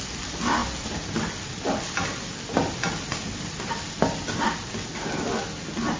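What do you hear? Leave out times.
Sliced shallots, garlic, chilli and spring onion sizzling steadily in hot oil in a stone-coated wok while a nylon spatula stirs them, with frequent short scrapes and taps of the spatula against the pan. The aromatics are being sautéed until fragrant.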